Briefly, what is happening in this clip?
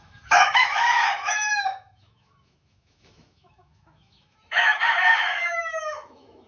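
Gamefowl roosters crowing again and again, about seven long crows, some overlapping.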